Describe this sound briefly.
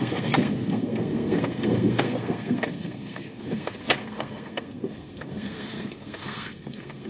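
Cabin noise of a 2010 Subaru Forester driving across a cornfield of stubble and patchy snow.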